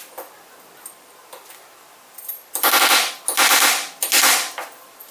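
Small hand-held power screwdriver whirring in three short bursts, one after another about two seconds in, as it drives fasteners into an airgun body. Small handling clicks come before and after.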